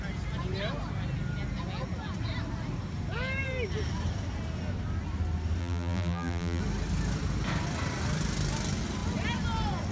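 A steady low rumble runs throughout, with scattered distant voices and calls over it, one clear rising-and-falling call about three seconds in.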